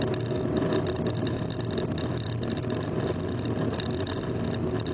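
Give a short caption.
Car driving at a steady speed on a paved road, heard from inside the cabin: an even engine and tyre rumble.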